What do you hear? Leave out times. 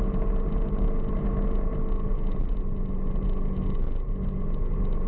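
A vehicle's engine runs while riding.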